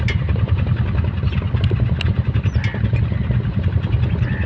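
Steady low outdoor rumble, with one sharp click about two seconds in and a few faint bird calls.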